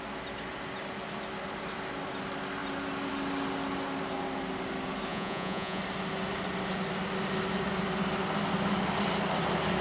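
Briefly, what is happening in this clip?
Heavy Ashok Leyland multi-axle tanker trucks driving past, their diesel engines droning steadily over road noise and growing louder as the trucks draw near.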